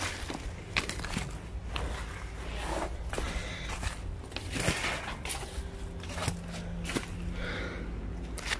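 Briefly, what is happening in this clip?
Footsteps on ivy and leaf litter, faint and irregular, with rustling as the walker moves through undergrowth.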